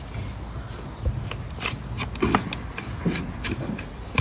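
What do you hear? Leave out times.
Blade cutting and scraping a donkey's overgrown, thick hoof during trimming: irregular sharp cuts and scrapes, about a dozen, a few with a dull knock beneath.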